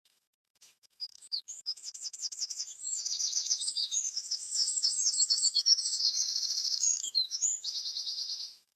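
Songbird singing: rapid high-pitched trills and quick sweeping chirps, starting about half a second in and stopping abruptly near the end.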